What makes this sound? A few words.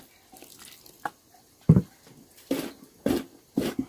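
knocking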